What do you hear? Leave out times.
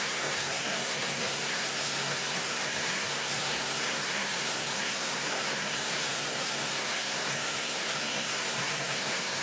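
Small waterfall pouring over a curved stone weir from a lake into a rocky pool: a steady, unbroken rushing hiss of falling water.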